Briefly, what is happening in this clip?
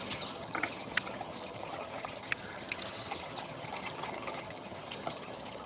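Muscovy ducks dabbling water from a metal roof gutter: scattered soft taps and clicks on the gutter.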